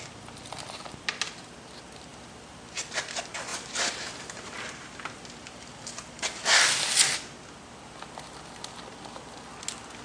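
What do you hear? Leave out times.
Potting soil with perlite being added to a plastic pot and pressed down by hand. Soft, intermittent rustling and crumbling with a few light clicks.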